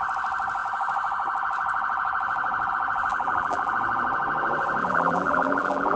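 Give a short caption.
Police car siren.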